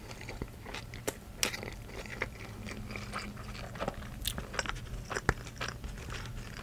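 Close-miked chewing of a mouthful of Italian sub sandwich, with soft crunches and scattered small wet mouth clicks.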